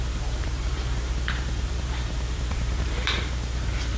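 Two faint clicks about two seconds apart from an HDMI switch changing input on a remote command, over a low steady hum.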